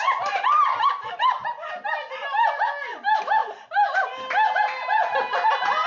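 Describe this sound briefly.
High-pitched laughter: quick giggles and snickers, one short rising-and-falling note after another.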